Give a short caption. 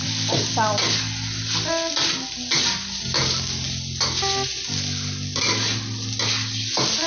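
Sliced sausage and onions sizzling in hot oil in a stainless steel wok while a metal spatula stirs and scrapes them, with frequent sharp clicks of the spatula against the pan.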